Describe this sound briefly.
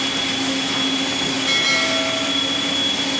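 Factory machinery running.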